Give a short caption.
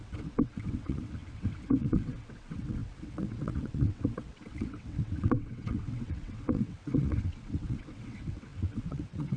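Water sloshing and slapping against the hull of a kayak under way on a light chop.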